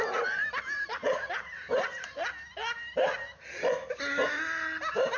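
Laughter: a long, even run of 'ha' bursts, about three a second.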